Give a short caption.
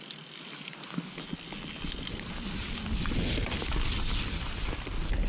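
Transition TR500 downhill mountain bike setting off down a dirt trail: scattered clicks and rattles from the bike over tyre noise.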